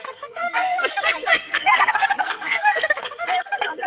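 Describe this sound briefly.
Several people laughing hard together, overlapping high-pitched cackling laughter.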